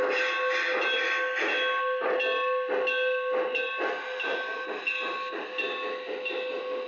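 LGB G-scale model train running past with hopper cars, a steady rhythmic clicking of about three beats a second over a held ringing tone, easing off toward the end as the cars go by.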